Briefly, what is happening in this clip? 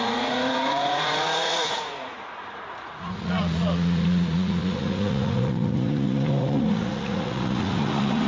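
Ferrari sports cars accelerating hard one after another, each engine note climbing in pitch through the gears and dropping back briefly at each upshift.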